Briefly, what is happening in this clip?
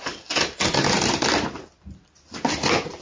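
Cardboard packaging being torn open by hand.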